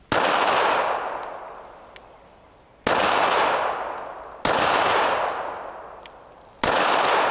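Kahr CW40 .40 S&W pistol firing five single shots with uneven gaps between them, each sharp report followed by a long echoing tail.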